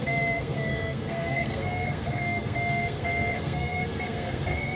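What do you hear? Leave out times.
Glider's audio variometer beeping: a steady string of short tones whose pitch creeps slightly higher, the sign of the glider climbing in a thermal. Steady airflow noise underneath.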